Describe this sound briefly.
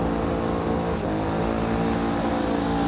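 Twin-turbo Holden Commodore ute doing a burnout: the engine revs hard, its pitch rising and falling again and again, while the rear tyres spin and squeal on the pad.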